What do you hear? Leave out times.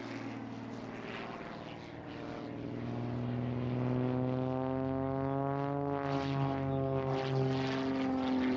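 MXS aerobatic monoplane's piston engine and propeller running hard during an aerobatic display.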